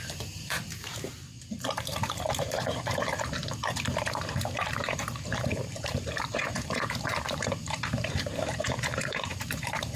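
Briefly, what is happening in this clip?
Dog eating wet, chunky chicken noodle soup from a plastic container.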